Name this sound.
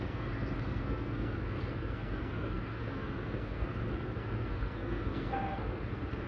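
background noise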